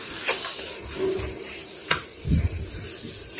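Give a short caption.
Handheld whiteboard eraser rubbing across a whiteboard, wiping off marker writing, with a few short knocks along the way.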